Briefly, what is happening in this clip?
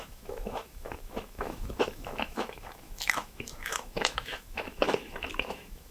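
Biting and chewing a crispy Hong Kong egg waffle.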